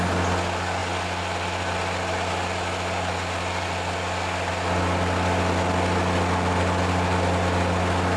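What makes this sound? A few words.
diesel locomotive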